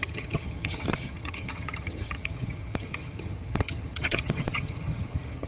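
Plastic water bottles being handled: a sharp click about half a second in and a cluster of clicks and crackles just past the middle, over a faint background.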